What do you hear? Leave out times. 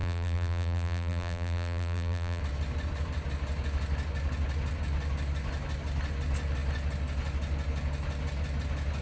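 A boat's engine idling steadily.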